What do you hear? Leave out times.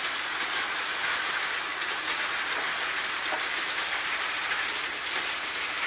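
Sand washing plant machinery running: rotary trommel screen, bucket-wheel sand washer and belt conveyor, heard as a steady clattering, rushing noise with occasional sharp clicks.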